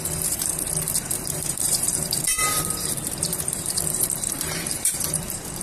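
Ghee sizzling with a fine, steady crackle as it melts in a hot metal pot. A metal spoon clinks against the pot once with a short ring about two and a half seconds in, and taps it lightly again near the end.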